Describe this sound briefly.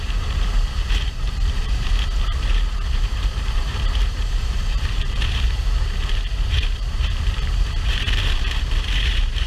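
Motorcycle engine running under way with steady wind rush on the microphone.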